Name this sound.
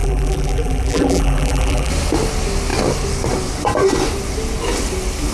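stir-frying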